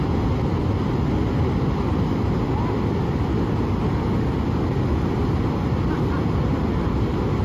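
Steady roar of Pacific Ocean surf, waves breaking and washing up onto the beach, recorded live on a phone.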